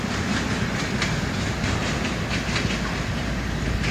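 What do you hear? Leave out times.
Departing passenger train's wheels clicking and clacking irregularly over rail joints and points as it pulls away, over a steady low rumble.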